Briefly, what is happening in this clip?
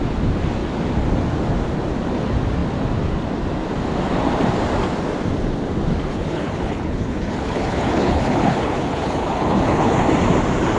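Ocean surf breaking and washing up a sandy beach, swelling and easing as waves come in, with wind buffeting the microphone as a low rumble.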